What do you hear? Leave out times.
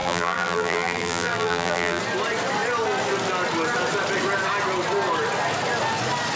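Demolition derby cars' engines running loud and steady, their pitch shifting now and then, under a crowd's voices.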